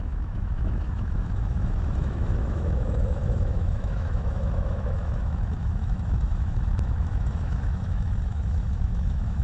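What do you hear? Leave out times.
Steady low rumble of road and wind noise picked up by a small camera taped to the front bonnet of a moving VW Beetle driving in traffic.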